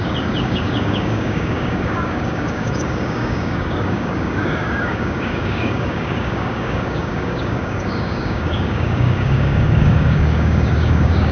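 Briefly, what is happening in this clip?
Cessna U206E Skywagon's six-cylinder piston engine and propeller running at taxi power.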